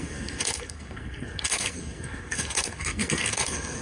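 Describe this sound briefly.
Dry fallen leaves crunching and crackling under a giant panda's paws as she walks.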